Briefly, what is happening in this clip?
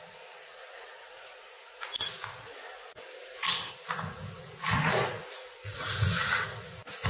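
Bench handling noise: irregular clicks and rustling as test probes and leads are moved and multimeter buttons pressed.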